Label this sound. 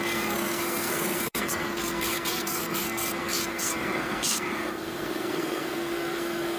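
belt sander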